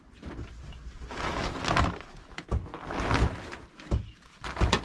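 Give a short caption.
Metal ladle scraping and clinking against metal pots and a metal bowl as cooked rice is scooped out, in irregular bursts several times over.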